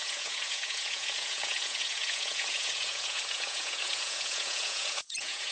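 Chicken pieces frying in hot oil in a wok: a steady crackling sizzle while more raw pieces are added by hand. The sound cuts out for an instant about four and a half seconds in.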